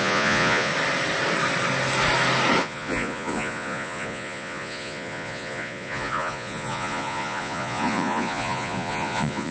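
Shakti S5 1900 W high-pressure washer spraying a jet of water against a car's side panel and wheel: a steady, strong hiss over a faint hum, dropping somewhat in level about two and a half seconds in.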